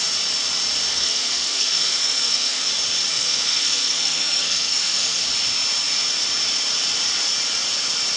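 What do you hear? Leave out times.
Electric reciprocating saw's motor running steadily, a loud high-pitched whine that holds the same level throughout.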